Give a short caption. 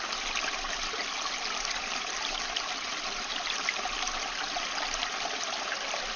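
Aquarium water trickling and splashing steadily.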